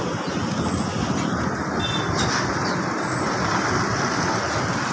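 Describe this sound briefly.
Freight train of tank wagons crossing a rail bridge: steady rumble and clatter of wheels on the rails, with road traffic passing below.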